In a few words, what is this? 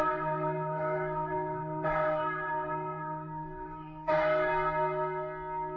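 church bells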